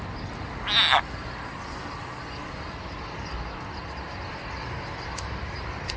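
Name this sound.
frog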